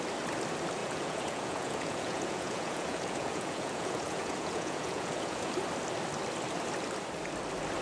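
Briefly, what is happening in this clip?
Mountain stream flowing steadily over rocks, an even, unbroken rush of water.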